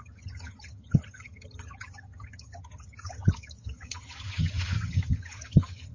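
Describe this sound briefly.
Small lake waves lapping and splashing over a stony shore, an irregular patter of trickles and drips with louder surging washes several times.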